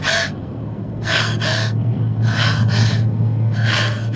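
A young woman's heavy, ragged panting, about six breaths mostly in in-out pairs, over a low steady hum. It is the gasping of a fighter worn out and near her limit in a long battle.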